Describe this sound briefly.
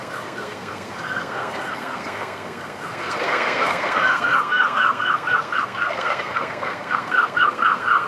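Birds calling in fast trains of short, repeated honking notes.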